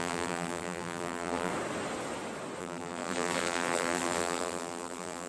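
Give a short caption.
Surf washing onto a sandy beach.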